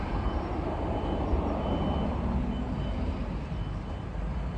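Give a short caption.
A motor cruiser's inboard engine idling with a steady low hum while the boat is tied up alongside.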